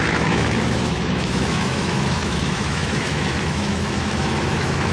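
Steady outdoor background ambience: an even hiss over a low steady hum, with no distinct events.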